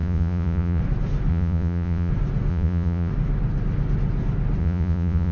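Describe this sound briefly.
Coloured pencil scratching on paper in short strokes as small spots are shaded in, over a steady low hum.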